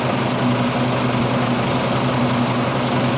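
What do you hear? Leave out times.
Deutz-Fahr M35.70 combine harvester running steadily at work in standing wheat: an even drone of engine and threshing machinery with a steady low hum underneath.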